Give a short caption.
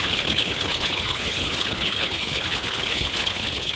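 Strong wind buffeting a soft-sided pop-up truck camper: a steady rush of wind with the canvas walls flapping and rattling against the frame throughout.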